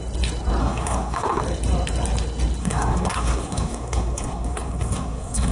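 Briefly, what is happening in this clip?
Slime being squished and poked close to the microphone: irregular small clicks and crackly pops.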